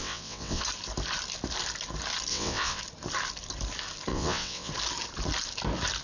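Gloved hand kneading thinly sliced raw pork shoulder into its marinade in a stainless steel bowl: irregular wet squishing strokes, the loudest near the end.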